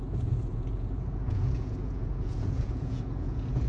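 Inside a moving car: steady road and engine noise, a continuous low rumble.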